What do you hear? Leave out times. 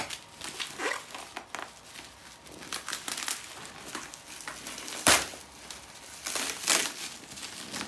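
Plastic courier mailer bag and bubble wrap being torn open and unwrapped by hand: continuous irregular crinkling and rustling of plastic, with sharper crackles and tearing.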